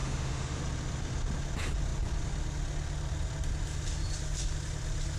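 Off-road car's engine idling steadily while the vehicle sits stuck in mud, with one sharp knock about two seconds in.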